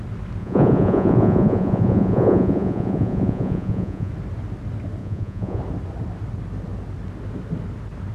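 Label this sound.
rumble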